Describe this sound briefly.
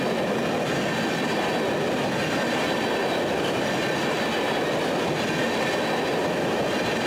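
Loud, steady noise of a freight train's covered hopper cars rolling past close by, steel wheels running on the rails with no engine or horn heard.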